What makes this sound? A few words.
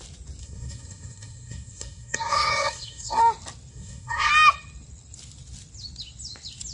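rooster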